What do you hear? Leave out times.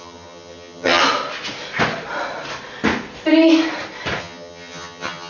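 A woman breathing hard during jump lunges and burpees.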